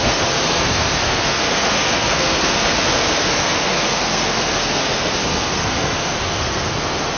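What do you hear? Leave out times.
Creek water rushing steadily over rocks in small rapids, with a few low knocks and thuds.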